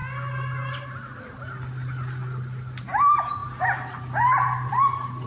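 Foxhounds of a mounted fox hunt baying through the woods: a long held call in the first second, then several drawn-out bays from about three seconds in, each rising and then holding its pitch.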